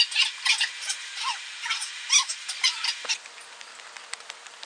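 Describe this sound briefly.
A run of quick, high-pitched chirps, some sliding in pitch, with a low rumble of wind on the microphone before and after.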